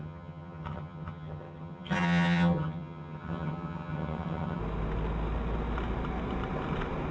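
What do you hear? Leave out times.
Car horn.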